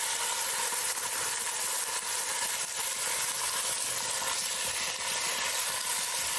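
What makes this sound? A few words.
frying food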